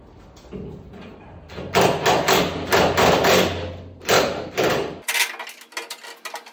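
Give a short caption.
Hand ratchet clicking in quick runs on rusted fender bolts, with knocks and scrapes of the wrench against the sheet metal.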